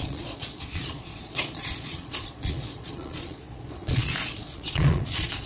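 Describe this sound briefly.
Kitchen handling sounds of hands and utensils working food: soft rustling and scraping with scattered knocks.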